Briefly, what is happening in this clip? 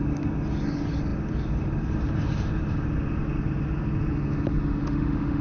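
Steady low mechanical hum and rumble.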